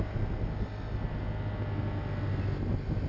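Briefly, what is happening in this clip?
Ducati Monster 1200's L-twin engine running steadily on the move, its pitch gliding up and down as the throttle and speed change, with wind buffeting the microphone.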